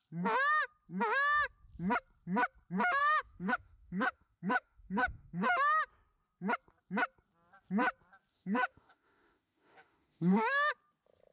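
Flock of geese honking as they fly in close: a steady run of short honks, two or three a second, mixed with longer calls that rise and fall in pitch.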